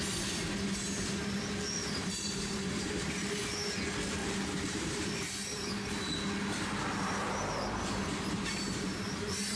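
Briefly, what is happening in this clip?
Freight train of tank cars rolling past at close range: a steady rumble of steel wheels on rail with repeated clicks over the rail joints and intermittent high-pitched wheel squeal.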